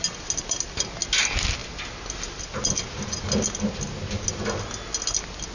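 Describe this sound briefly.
Cockatiels preening damp feathers and shifting about in a wire cage: faint, irregular small clicks and feather rustles.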